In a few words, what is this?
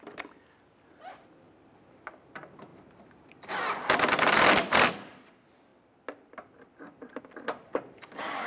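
impact driver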